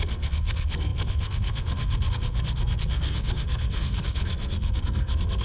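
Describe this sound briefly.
Emery cloth rubbed rapidly up and down on the steel lump of a side-by-side shotgun's barrels.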